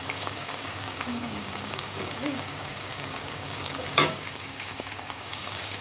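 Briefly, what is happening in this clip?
Rice and chunks sizzling in hot oil in a pan while being stirred with a metal slotted spoon, with small scraping ticks.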